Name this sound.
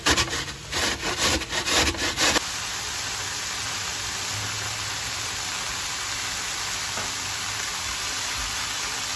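frying pan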